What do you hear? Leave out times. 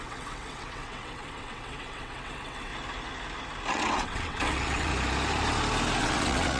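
Tractor diesel engine running steadily while coupled by a shaft to a brick-making machine's gearbox.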